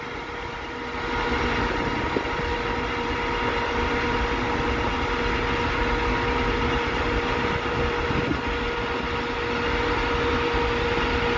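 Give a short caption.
Steady drone of a ship under way, with a constant machinery hum and wind rumbling on the microphone on the open deck.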